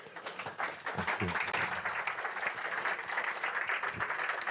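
Audience applauding: a dense, even patter of many hands clapping that starts right at the beginning, with a few faint words underneath.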